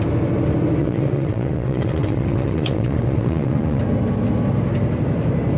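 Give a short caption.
Semi-truck engine and road noise heard from inside the cab while driving: a steady low drone whose tones shift a little with engine speed.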